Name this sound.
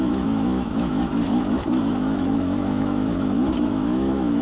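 dirt bike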